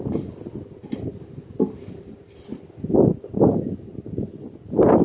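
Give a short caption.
Freshly shredded dry moss rustling as a hand scoops it up and lets it fall back into an enamel pot, in several short bursts.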